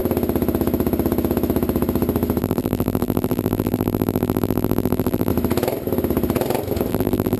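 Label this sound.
motorcycle exhaust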